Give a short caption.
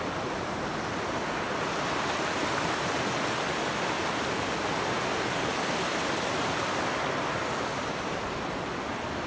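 Shallow mountain river rushing over a rocky bed, a steady wash of water noise.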